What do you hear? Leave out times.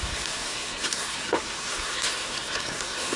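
Rico RC2250 pruning saw cutting through a green walnut branch with rapid back-and-forth strokes, in several runs of sawing with short pauses between them.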